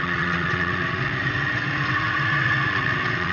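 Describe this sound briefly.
1974 Rupp Nitro 340 snowmobile's two-stroke engine running at low speed as the sled creeps along.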